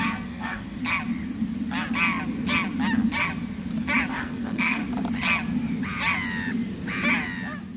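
Greylag geese honking: a steady string of short calls, about two a second, over a low rumble, cutting off abruptly near the end.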